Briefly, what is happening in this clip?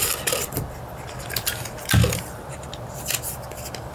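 Hands handling a paper rocket tube and pressing tape onto cardboard fins: faint paper and tape rustling and crinkling.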